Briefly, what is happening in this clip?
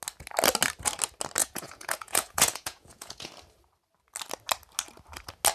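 Wrapper layer of an L.O.L. Surprise ball being peeled and crumpled by hand: dense crinkling and tearing in two spells.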